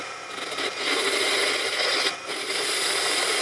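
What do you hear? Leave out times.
Proxxon PD 250/e mini lathe running while its tool takes light facing cuts across a steel disc: a steady mechanical whir with cutting scrape that dips briefly several times.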